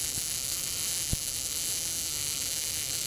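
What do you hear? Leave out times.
Tenya Smart MIG 265 welder's arc running a continuous bead on flat steel bar: a steady, loud hiss with a few sharp pops.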